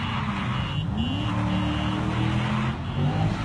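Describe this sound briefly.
Car engines revving up and down while cars drift, their tyres skidding and squealing on the asphalt.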